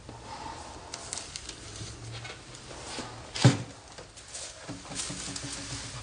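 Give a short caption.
Plastic rustling and crinkling as a trash bag and plastic wrap are handled around a fuel tank's filler neck.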